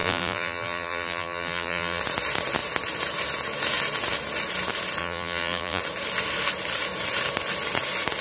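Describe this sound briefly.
Stick (manual metal arc) welding on steel.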